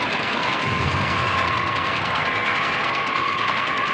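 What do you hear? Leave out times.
Anti-aircraft gunfire.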